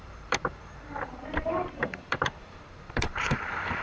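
Computer mouse clicking: a few sharp clicks, some in quick pairs like double-clicks, over faint room noise, with a short soft hiss about three and a half seconds in.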